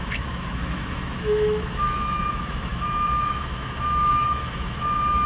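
A vehicle's reversing alarm beeping, one high steady beep about every second, starting about one and a half seconds in, over a low steady hum.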